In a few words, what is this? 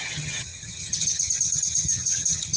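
bird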